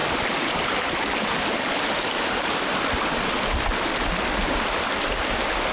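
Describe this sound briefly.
Small rocky creek rushing and splashing steadily over stones.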